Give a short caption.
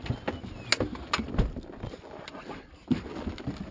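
Irregular footsteps and knocks, crunching in deep snow, starting after a short quiet moment and going on unevenly with some louder thumps.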